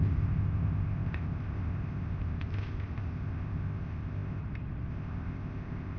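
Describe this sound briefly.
Ride noise inside a city bus cruising at steady speed: engine drone and tyre and road rumble.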